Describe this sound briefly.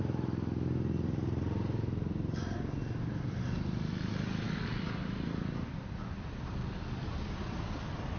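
A small vehicle engine running steadily.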